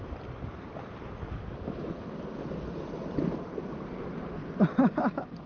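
Wind buffeting the microphone over the steady wash of the sea, with a few short pitched vocal sounds about four and a half seconds in.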